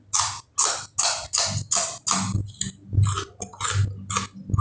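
A person chewing a mouthful of food close to the microphone, in even chews about two and a half a second, softer in the second half.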